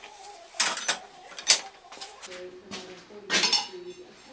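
Light metallic clinks and a short clatter of forged iron pieces and blacksmith's tongs knocking against a steel anvil as they are handled and set down, the sharpest clink a little under two seconds in and a longer clatter near the end.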